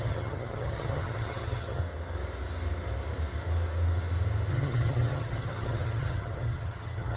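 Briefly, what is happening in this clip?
Deep, loud rumbling drone from a psychoacoustic sound installation played over loudspeakers, a heavy low rumble that swells and eases under a fainter hiss.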